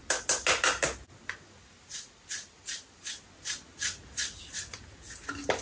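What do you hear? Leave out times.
Hands working slime: faint crackly squishing and scraping strokes.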